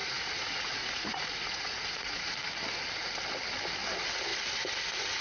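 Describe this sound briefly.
Chopped chili and garlic sizzling in hot oil in an iron wok, stirred with a wooden spatula.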